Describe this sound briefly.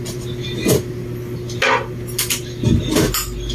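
Kitchen utensils clinking and knocking against dishes, a handful of separate clicks at uneven intervals, over a steady faint hum.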